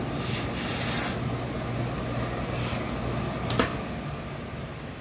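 Hose-fed steam iron giving short hisses of steam as it presses the trousers, twice in the first three seconds, over a steady low hum. A single sharp knock comes near the end.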